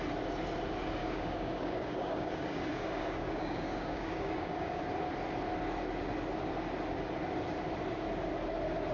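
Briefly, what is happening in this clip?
Kaohsiung MRT Red Line metro train running between stations, heard from inside the passenger car: a steady rumbling ride noise with a few humming tones that drift slightly in pitch, and the odd faint click.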